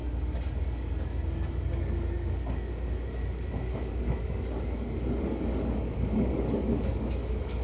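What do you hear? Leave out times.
Seibu 2000 series electric train pulling away.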